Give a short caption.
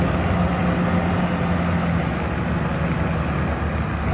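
Farm tractor's diesel engine running steadily while it pulls a rotary tiller through wet field soil, fading slightly as the tractor moves away.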